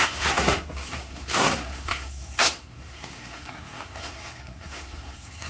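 Cardboard and plastic packing rustling and tearing in a few short noisy bursts as a bazooka subwoofer enclosure is pulled out of its box and wrap by hand. The bursts are loudest in the first second and again about one and a half and two and a half seconds in, over a low steady hum.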